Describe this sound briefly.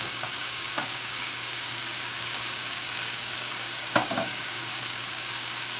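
Diced meat and bacon sizzling steadily as they fry in a pan.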